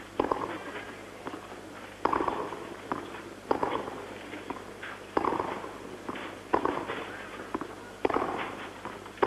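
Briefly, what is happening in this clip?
Tennis ball struck back and forth in a long baseline rally on a clay court.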